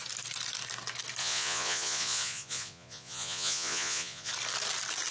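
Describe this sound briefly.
Parchment paper crinkling and rustling as it is gathered up and lifted out of a tart shell.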